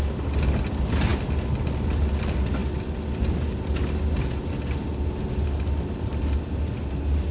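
Campervan driving along a gravel track, heard from inside the cab: a steady low engine and tyre rumble, with a few light knocks.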